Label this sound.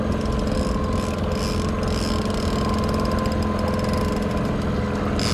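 boat motor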